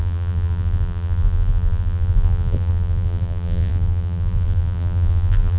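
Low, steady wind rumble on the microphone of a moving motor scooter, with the scooter's running noise underneath.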